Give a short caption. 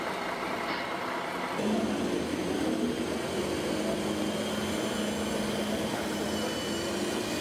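Radio-controlled 1:8-scale Mercedes Rundhauber 1513 model truck driving, a steady running hum over the noise of the exhibition hall.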